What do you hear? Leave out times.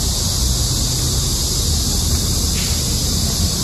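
Steady outdoor ambience: a low rumble under an even high hiss, with no distinct events.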